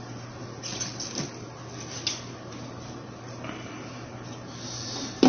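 Steak being cut with a knife and fork on a ceramic plate: a few soft scrapes and clicks of the cutlery, then a sharper knock near the end, over a steady low background hum.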